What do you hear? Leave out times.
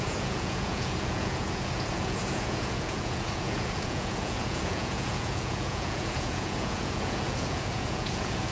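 Steady rain falling on wet paving and plants: an even hiss with scattered small drop ticks, over a low steady hum.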